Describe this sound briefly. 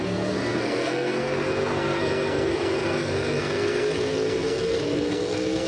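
Pro stock 4x4 pulling truck's engine at full throttle through open exhaust stacks, dragging a weight-transfer sled.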